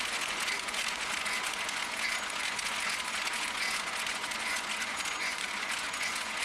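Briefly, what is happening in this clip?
Steady rushing noise from a bicycle moving through a long tunnel, with a faint steady hum underneath.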